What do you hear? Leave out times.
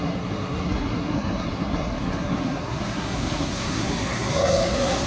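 Steady rushing noise.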